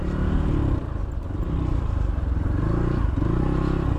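Dirt bike engine working up a steep, rough trail climb, its revs rising and falling about once a second as the throttle is worked.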